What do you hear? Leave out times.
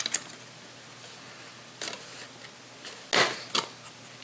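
Plastic DVD case being handled.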